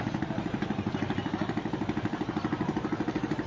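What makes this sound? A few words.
engine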